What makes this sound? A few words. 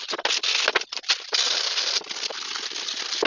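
sandpaper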